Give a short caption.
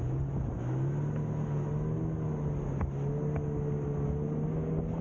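A river longboat's outboard motor running at speed, its pitch dipping and rising a few times as the throttle changes, over the steady rush of water spraying off the hull.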